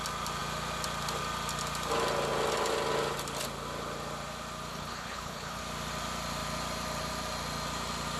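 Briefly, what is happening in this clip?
Rayco RG 1625 stump grinder's gasoline engine running steadily while its Greenteeth cutter wheel grinds a stump, throwing wood chips.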